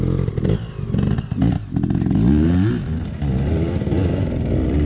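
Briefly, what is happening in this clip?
Dirt bike engines revving, the pitch rising and falling quickly over and over.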